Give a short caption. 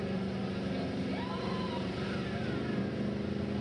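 Pickup truck's engine running hard and steady under load as the truck churns through a mud pit.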